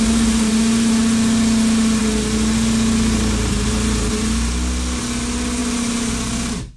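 Cordless drill running steadily under load as a long wood bit bores into a solid door, a motor hum at one pitch over the noise of the cutting, stopping suddenly about six and a half seconds in. The going is slow: the door is solid all the way through, and the drill seems short of power.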